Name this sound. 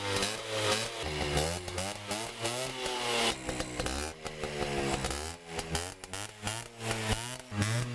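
motorcycle engine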